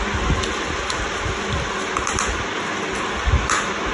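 A few light clicks and taps of small laptop parts being handled, over a steady background hiss.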